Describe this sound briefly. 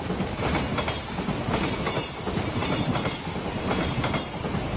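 A JR Freight container train passing close by, its string of loaded container wagons rolling over the rails with a steady rumble and a rapid clatter of wheels over rail joints.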